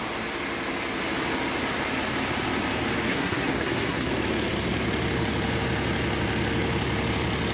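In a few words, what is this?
diesel engine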